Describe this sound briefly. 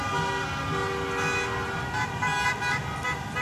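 Many vehicle horns honking at once, held and overlapping, over the rumble of traffic.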